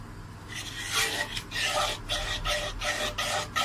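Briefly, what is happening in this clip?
A utensil stirring thick cheese sauce in a pan.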